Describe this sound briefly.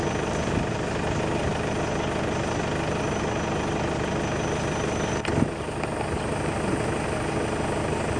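A car's engine idling steadily, heard from inside the car through an open window.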